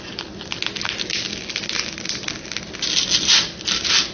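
Cecropia moth's silk cocoon being picked and torn apart by hand: many short, dry crackles and tearing sounds, loudest about three seconds in.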